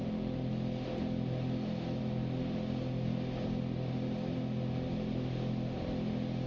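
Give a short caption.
Twin outboard motors on a speedboat running steadily at cruising speed, a constant drone mixed with the rush of wake water and wind.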